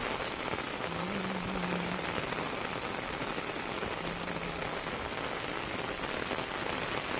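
Steady rain falling on a concrete lane and the fields beside it, an even hiss with no let-up.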